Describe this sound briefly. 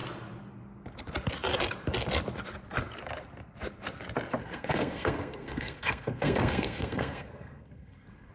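Cardboard toy-car packaging being handled and opened: irregular scraping, tapping and rustling of card and plastic as an RC car is slid out of its box.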